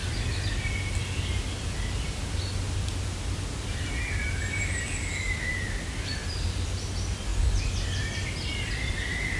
Soundscapes > Nature
250418-15h00-18h07 - Gergueil Combe du Moulin woods
Subject : One out of three recordings of "Combe du Moulin" Between Gergueil and Poisot. Date YMD : 2025 04 18 Location : Gergueil France. Hardware : Zoom H5 stock XY capsule. Weather : Processing : Trimmed and Normalized in Audacity.
Cote-dor, spring, H5, Zoom-recorder, April, Rural, Zoom-brand, nature, Gergueil, Bourgogne-Franche-Comte, birds, ambience, field-recording, 2025, 21410, forret, ambiance, Forest, country-side, France